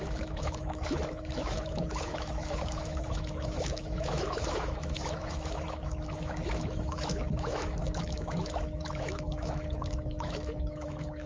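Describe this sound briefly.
Water trickling and splashing against a kayak.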